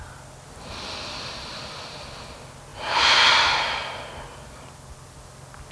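A woman's slow, deep belly breath: a faint inhale, then a louder breathy exhale about three seconds in that fades over a second or so.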